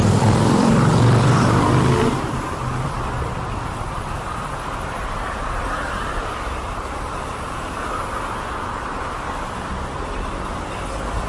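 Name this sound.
traffic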